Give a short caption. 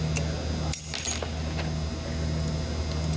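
A few light metallic clinks as a hammer and a hinge pin are set against a steel ball-bearing door hinge.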